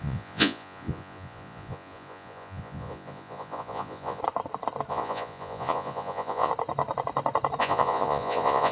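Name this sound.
toy propeller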